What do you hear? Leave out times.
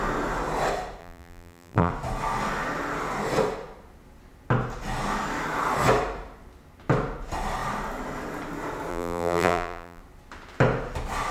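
Metal smoothing plane cutting shavings along the rough edge of a maple board, taken in repeated strokes.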